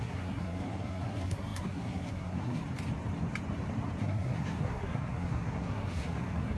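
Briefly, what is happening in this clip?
Engine running steadily, a low even drone throughout with faint clicks over it.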